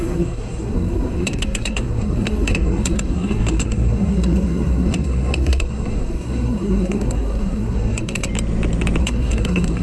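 Car engine and road noise heard from inside the cabin while driving in traffic: a steady low hum that dips briefly twice, with frequent light clicking rattles over it.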